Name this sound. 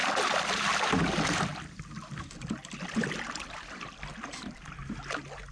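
fish splash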